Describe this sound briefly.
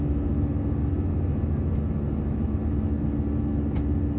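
Steady cabin noise inside an Airbus A319 airliner in flight: the CFM56 jet engines and airflow over the fuselage make a constant low roar with a few steady droning hums, and a couple of faint clicks.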